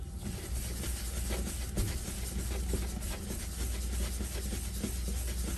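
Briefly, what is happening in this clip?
A ball of bread dough rolled in circles under a hand on a bamboo cutting board.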